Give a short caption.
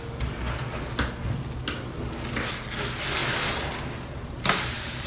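Soap-soaked foam sponges being squeezed and wrung in thick suds, giving a wet squishing in repeated swells with a few sharp clicks.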